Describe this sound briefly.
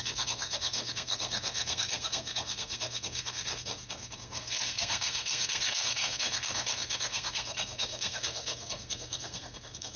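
Light blue oil pastel stick rubbing back and forth on black paper in quick, scratchy strokes, laid over darker blue.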